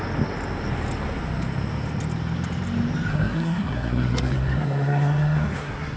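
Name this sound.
car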